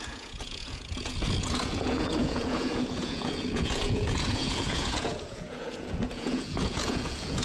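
Mountain bike ridden fast over rough dirt trail: tyres rumbling and the bike rattling over bumps, growing loud about one and a half seconds in, with several sharp knocks.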